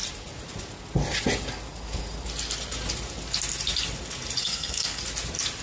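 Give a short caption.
96% rubbing alcohol being poured from a plastic squeeze bottle into a china plate, trickling and splashing faintly in uneven spurts.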